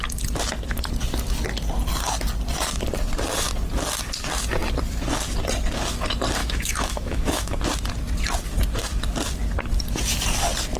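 Close-miked biting and chewing of ice clumps coated in matcha powder, a quick run of crisp crunches one after another. Near the end a softer rustle as the gloved hand gathers more ice from the bowl.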